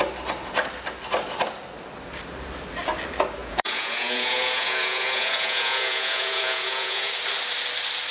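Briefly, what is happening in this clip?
Bodywork tools working a car shell.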